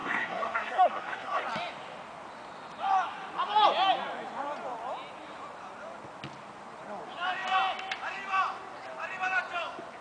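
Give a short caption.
Voices shouting across an outdoor football pitch during play, calls coming in bursts, with a couple of brief sharp knocks of the ball being kicked.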